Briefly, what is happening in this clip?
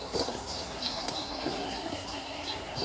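Birds singing in quick, high, falling chirps.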